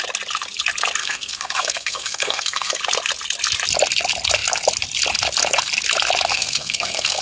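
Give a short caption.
Spring water trickling and splashing out of a hollowed wooden spout, with a steady fine patter.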